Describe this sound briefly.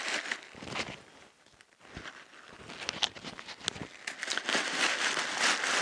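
White paper stuffing being pulled out of a new handbag and crumpled, a crinkling rustle with small crackles.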